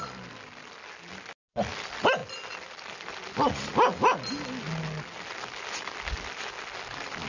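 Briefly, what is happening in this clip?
A dog barking and yelping.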